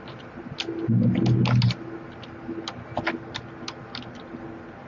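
Computer keyboard keys clicking irregularly as a terminal command is typed. A brief low rumble comes about a second in.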